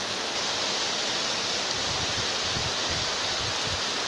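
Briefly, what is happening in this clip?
Heavy rain pouring down, a steady, unbroken hiss of falling water.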